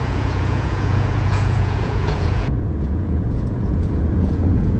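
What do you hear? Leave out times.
A Mercedes-Benz city bus pulling in at a stop, its engine running over street traffic noise.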